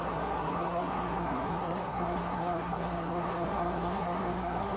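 Steady room hum: an even machine drone with a hiss over it, unchanging throughout, with one faint tick about two seconds in.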